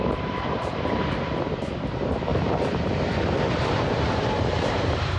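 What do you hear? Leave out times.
Boeing 777-300ER's twin GE90-115B turbofans at takeoff thrust during the takeoff roll: a steady jet roar with a faint whine.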